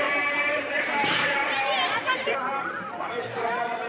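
Several people talking at once, overlapping voices of a crowd, with a short rush of noise about a second in.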